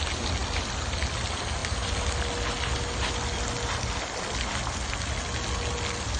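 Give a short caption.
Steady outdoor background noise: an even hiss with a low rumble and scattered faint clicks.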